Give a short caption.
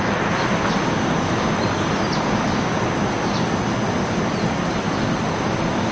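Steady hum of distant city traffic, with faint bird chirps now and then.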